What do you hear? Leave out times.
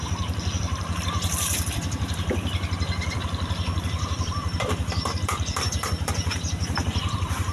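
A small engine running steadily at idle, a low hum with a fast, even pulse.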